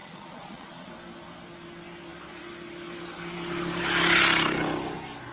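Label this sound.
vehicle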